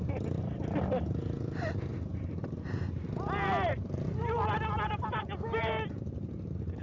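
Motorcycle engine running steadily at low speed, heard from the rider's own bike, with a voice calling out twice in the middle.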